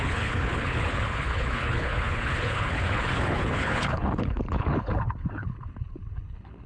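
Water and the rider's body rushing steadily through an enclosed tube waterslide. About three and a half seconds in comes a burst of splashing as the rider plunges into the water at the end of the run. After that the sound is quieter and muffled.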